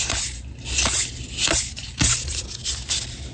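Baseball trading cards being flipped and slid through the hands, with soft rustling and a few sharp clicks.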